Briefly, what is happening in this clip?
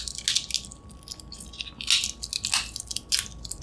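Eating sounds: snow crab shells cracked and picked apart by hand, with soft chewing.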